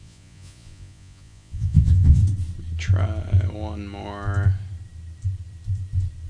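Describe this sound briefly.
Typing on a computer keyboard.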